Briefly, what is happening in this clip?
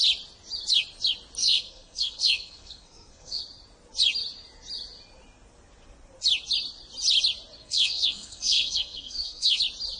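House sparrow chirping.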